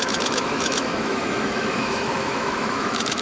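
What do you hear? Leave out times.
Steady rushing background noise with several short bursts of rapid clicking.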